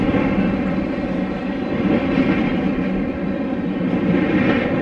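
Union Pacific freight train rolling past: a steady mechanical drone of wheels on rail, with a low hum under it and swells in the noise every second or two.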